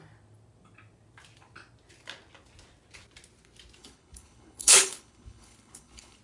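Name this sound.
door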